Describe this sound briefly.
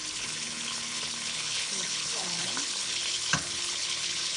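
Cubes of raw beef sizzling as they fry in hot vegetable oil in a stainless steel pot.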